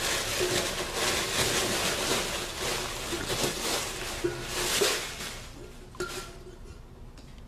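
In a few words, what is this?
plastic packaging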